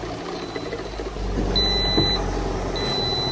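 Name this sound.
car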